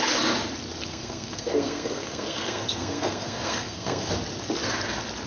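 Wooden spatula stirring boiled potato and cabbage in an aluminium wok. There is one loud scrape in the first half-second, then softer scrapes and swishes every second or so.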